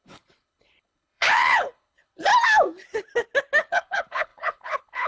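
A woman laughing hard: two loud, high-pitched shrieks of laughter, then a rapid run of short "ha" pulses, about five a second, that fades out near the end.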